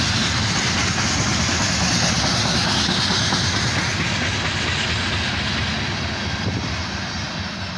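Open-top hopper cars of a freight train rolling past at close range: the steady noise of steel wheels running on the rail, fading from about six and a half seconds in as the end of the train moves away.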